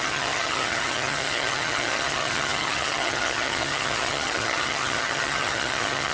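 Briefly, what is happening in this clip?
Steady, unchanging rushing of air from an electric blower, like a grooming dryer, running throughout with a faint whine in it.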